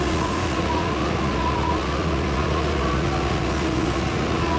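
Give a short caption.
Heavy construction equipment running steadily: an engine drone with a constant hum and a higher whine that wavers slowly up and down in pitch.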